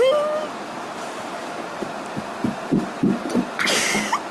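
A person's voice making wordless sounds: a sharp breathy burst that slides up into a squeal at the start, then a run of short low grunting pulses and another breathy burst with a brief rising squeak about four seconds in.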